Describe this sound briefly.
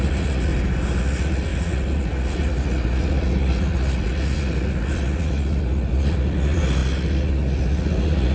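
Oxy-fuel torch flame burning steadily against a hydraulic cylinder part, heating it, over a steady low engine rumble.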